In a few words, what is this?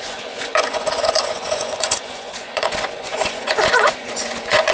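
ratchet wrench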